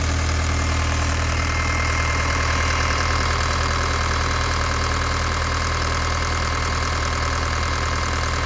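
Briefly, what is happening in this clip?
Liebherr A 309 Litronic wheeled excavator's diesel engine running steadily. It is heard first from outside the machine as a low hum.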